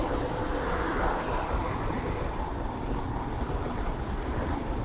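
Motorcycle riding at speed: the engine running steadily, mixed with road and wind noise.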